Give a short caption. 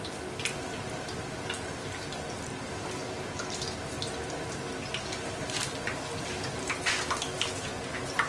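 Shrimp tempura sizzling in hot oil in a small frying pan, a steady hiss with crackling pops.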